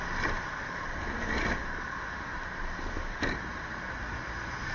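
Large plastic wheelie bin being handled by hand, knocking dully three times over a steady background hiss. A faint high-pitched tone pulses on and off throughout.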